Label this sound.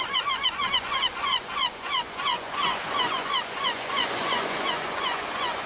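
ocean waves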